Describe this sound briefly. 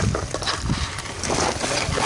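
A deer carcass being dragged over rocky, gravelly ground and dry scrub, with boots scuffing and crunching alongside in irregular scrapes. A low wind rumble sits on the microphone underneath.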